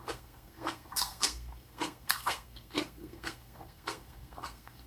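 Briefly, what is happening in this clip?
Close-miked, quiet eating sounds.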